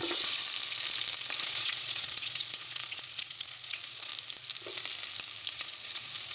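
Chopped onions hitting hot cooking oil in an aluminium pot: a sudden loud sizzle with crackling the moment they go in. It then settles into a steadier, slightly quieter sizzle as they fry.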